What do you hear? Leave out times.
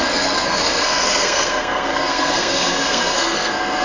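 Wood lathe spinning a rolling-pin blank while a turning tool cuts it flat.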